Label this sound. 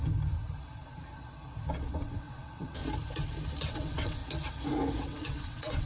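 frying food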